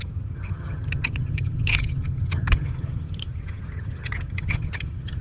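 Irregular clicks and crunches of fishing pliers working the hook of a small metal lure out of a small tailor's mouth.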